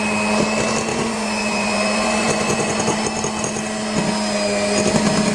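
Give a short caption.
Maspion electric hand mixer running steadily at one constant pitch, its beaters whirring through thick cake batter in a glass bowl.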